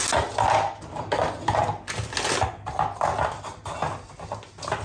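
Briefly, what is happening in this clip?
Handling clear plastic storage boxes and biscuit packets on a stone counter: a string of light clicks and knocks from boxes and lids being set down.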